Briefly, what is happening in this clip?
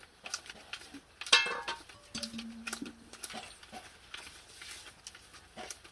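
Paper banknotes handled and flicked through one by one as they are counted, a soft scatter of faint clicks and rustles.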